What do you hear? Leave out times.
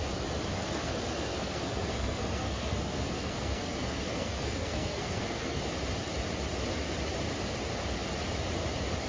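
A small waterfall cascading over rocks in a stream, giving a steady, unbroken rush of water.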